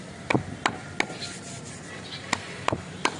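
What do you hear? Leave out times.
A hand making sharp clicks over wrapped lollipops.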